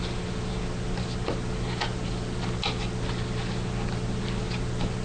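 A few short clicks and taps from a hard glasses case being handled while it is shut, about three in the first half, over a steady low hum.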